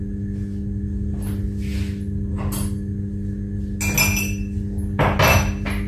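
Dishes and utensils clinking in a kitchen: a few light knocks, then two louder clatters about three and a half and five seconds in, over a steady low hum.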